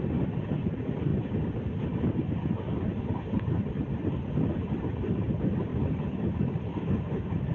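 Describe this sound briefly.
Express passenger coach running at speed, heard from its open window: a steady rumble of wheels on rails with rushing air.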